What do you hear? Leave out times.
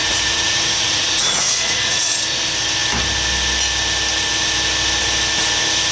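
A power machine running steadily.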